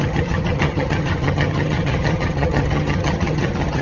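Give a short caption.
Boat engine running steadily with a fast, even pulsing beat.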